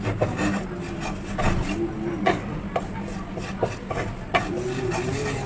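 Wooden spatula scraping and stirring flour being toasted in butter and oil around a non-stick frying pan, the start of a roux for white sauce. The stirring is repeated and rasping, with one sharper click a little before the middle.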